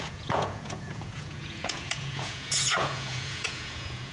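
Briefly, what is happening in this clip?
A few light clicks.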